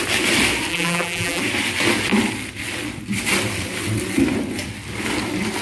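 Clear plastic packaging crinkling and rustling as hands pull at it in a cardboard box, with a couple of light knocks.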